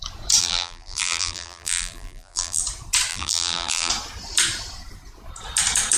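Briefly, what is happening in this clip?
Computer keyboard typing: irregular keystrokes.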